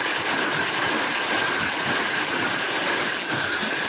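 Fishing reel being cranked steadily to retrieve a lure, a continuous mechanical whir, over the rush of a shallow river.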